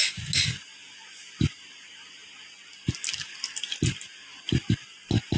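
Jaggery syrup being poured through a steel mesh strainer into a bowl: irregular drips and splashes with small knocks, a dozen or so short sounds, the loudest less than half a second in.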